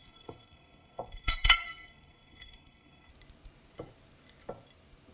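Fingers patting and pressing chopped parsley and green onion onto a piece of goat cheese in a ceramic bowl: soft scattered pats and rustles, with a brief cluster of sharp clinks against the bowl about a second in.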